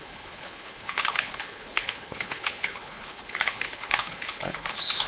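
Computer keyboard typing: faint, quick runs of key clicks as code is entered, with a brief hiss about five seconds in.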